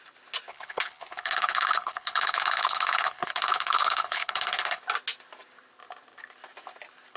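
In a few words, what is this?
impact wrench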